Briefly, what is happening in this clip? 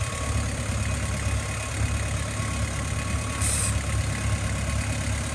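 Vintage Massey Ferguson tractor engine running steadily under load while pulling a plough.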